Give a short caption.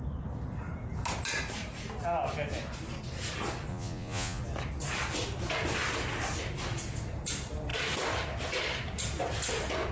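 Steel sparring blades, a rapier and a jian, clashing in sharp metallic clinks and scrapes, scattered irregularly through the exchanges, sometimes two or three strikes in quick succession. A steady low rumble runs underneath.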